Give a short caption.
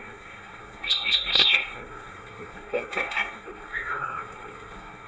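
Rainbow lorikeet chirping in quick clusters of short, falling calls.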